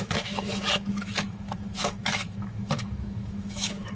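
A deck of oracle cards being shuffled by hand: soft, irregular rubbing and flicking of card edges, with scattered light clicks.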